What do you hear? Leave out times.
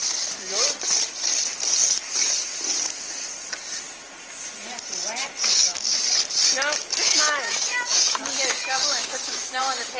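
Indistinct voices talking some way off, over a run of crisp crunching and scraping of snow under skis and boots.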